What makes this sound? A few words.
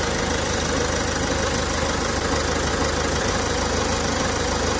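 car engine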